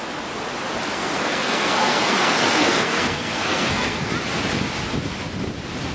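A gust of wind rushing, swelling to a peak about two to three seconds in and then easing off.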